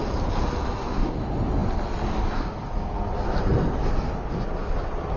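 Heavy wind noise buffeting the microphone of a moving motorcycle, a steady rushing roar with strong low rumble.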